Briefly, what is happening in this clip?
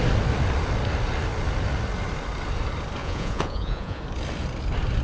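Town traffic and road noise heard from a moving bicycle.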